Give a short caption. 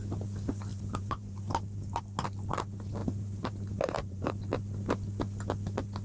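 Close-up crunching as crumbly white chunks are bitten and chewed.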